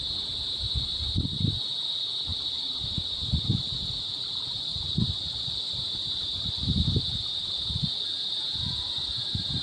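Steady, high-pitched chorus of insects, an unbroken shrill drone, with soft low bumps now and then.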